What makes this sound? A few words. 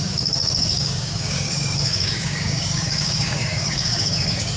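insects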